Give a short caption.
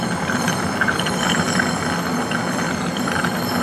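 Jewelry soldering torch burning with a steady hiss as it heats a small sterling silver piece for hard soldering.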